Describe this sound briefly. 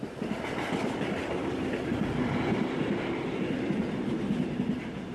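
Freight train of tank wagons passing close by.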